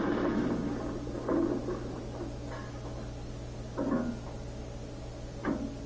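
Steady low electrical hum and hiss from a television set being filmed off its screen, with a few short, faint sounds every second or so.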